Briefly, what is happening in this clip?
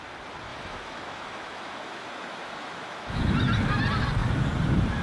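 A flock of geese honking as it flies over.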